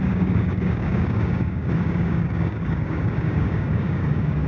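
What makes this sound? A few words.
motorcycle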